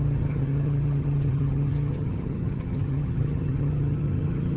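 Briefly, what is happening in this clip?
A steady low hum throughout.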